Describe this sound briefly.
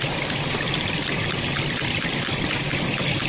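A small stream trickling and pouring, faint and steady, with a quick, irregular patter of small sharp ticks running through it.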